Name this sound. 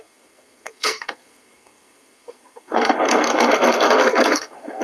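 sewing machine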